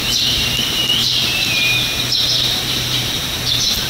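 Small birds chirping in trees, a string of short calls with a thin falling whistle early on, over a steady low hum.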